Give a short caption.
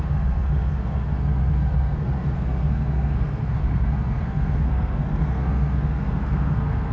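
Harley-Davidson Sportster's V-twin engine running as the motorcycle is ridden in city traffic.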